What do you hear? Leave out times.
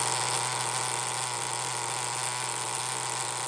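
Small nitro glow engine of an HPI Firestorm 10T RC truck running with a high, steady buzz.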